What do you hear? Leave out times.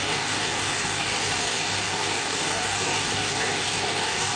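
Chevrolet 6.0-litre LQ9 V8 in a 1948 Diamond T pickup, running just after its first start-up following an engine swap and rewiring.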